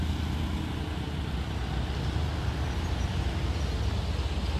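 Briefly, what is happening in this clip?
Heavy truck engines running on the road amid steady traffic noise.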